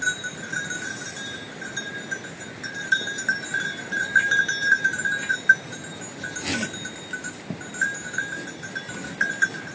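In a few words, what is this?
animal bell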